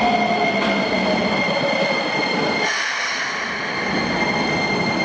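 Keisei 3000 series electric train pulling into an underground station platform, its motor whine falling steadily in pitch as it slows, over a steady high squeal. About three seconds in, the whine stops and a hiss takes over.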